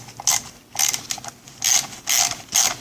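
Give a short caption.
Ratchet wrench clicking in a long run of quick strokes as it backs off a nut holding the pull starter on a Johnson 9.5 HP outboard.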